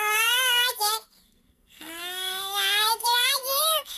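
A high-pitched voice sings two drawn-out, wavering phrases, the second beginning about two seconds in after a short pause.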